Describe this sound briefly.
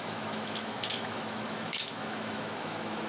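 Scattered faint clicks over a steady low hum.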